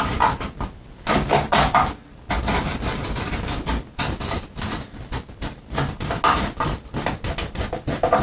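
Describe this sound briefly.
Insulated hand screwdriver turning the fixing screws of a double socket faceplate into its back box: faint clicks and scrapes of the screws and plate.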